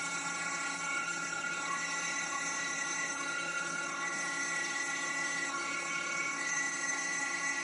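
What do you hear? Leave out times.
Small CNC mill's spindle running steadily with a high whine while surfacing a reference plane under flood coolant.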